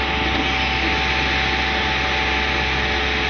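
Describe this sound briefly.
Bucher Schoerling CityFant 6000 vacuum sweeper's hand-held suction hose drawing a loud, steady rush of air over a steady fan hum, with a few sharp knocks and clatters as debris is sucked into the hose.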